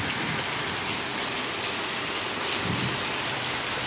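Heavy rain pouring steadily onto wet ground and trees, a dense, even hiss.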